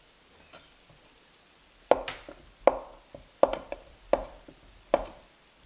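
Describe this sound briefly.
Knife chopping on a cutting board.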